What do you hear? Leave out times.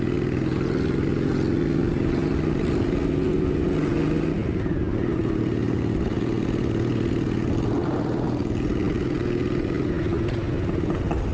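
Honda Shadow 750 ACE's V-twin engine running steadily while the motorcycle cruises at town speed, its pitch changing little.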